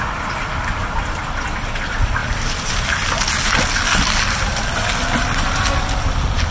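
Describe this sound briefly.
2018 CSC City Slicker electric motorcycle riding off and passing by, definitely quiet. A faint motor whine rises in pitch several times as it pulls away.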